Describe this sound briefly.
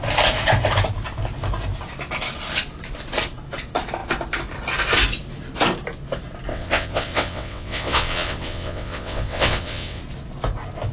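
Trading cards and a cardboard card box being handled on a tabletop: irregular light clicks, taps and rustles.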